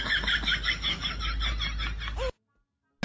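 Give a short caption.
High-pitched rapid laughter.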